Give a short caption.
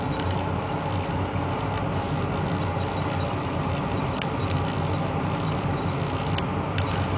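Steady background hum and hiss.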